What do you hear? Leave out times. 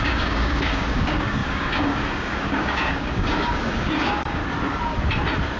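Boots climbing a steel gangway stairway.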